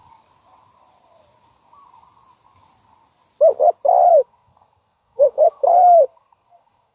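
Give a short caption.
Spotted dove cooing, about a dozen calls, each a couple of quick notes and a longer one.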